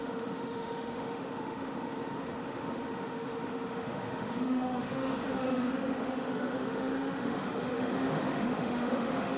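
A steady mechanical hum with a few held tones, growing a little louder about halfway through.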